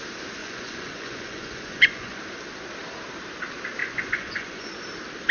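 Redwing flight calls: thin, high-pitched, down-slurred notes, one about one and a half seconds in and another near the end, with a few fainter short notes in between, over a steady hiss. This is the call redwings give while migrating overhead at night.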